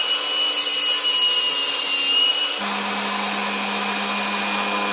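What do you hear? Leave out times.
Angle grinder with an abrasive disc whining steadily as it grinds a weld bead flush on steel sheet.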